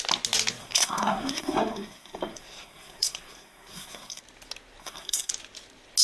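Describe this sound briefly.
Hands working an SJCAM SJ4000's clear plastic waterproof housing and its packaging. There is irregular rustling and crinkling, with a few sharp plastic clicks as the housing is unlatched and the camera is taken out.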